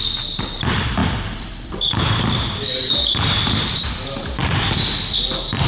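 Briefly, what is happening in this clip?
Basketballs being dribbled on a hardwood gym floor.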